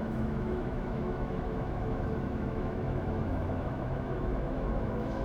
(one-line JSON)
{"title": "from/behind window, Mladinska, Maribor, Slovenia - late august wednesday evening", "date": "2013-08-28 22:35:00", "description": "with an atmosphere of distant football game", "latitude": "46.56", "longitude": "15.65", "altitude": "285", "timezone": "Europe/Ljubljana"}